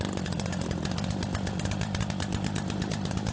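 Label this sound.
moped engine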